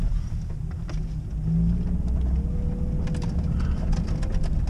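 Steady low rumble of engine and tyres inside the cabin of a Suzuki Grand Vitara driving a rough dirt track. A faint engine note climbs slightly in pitch about halfway through, and scattered light knocks and rattles come near the end.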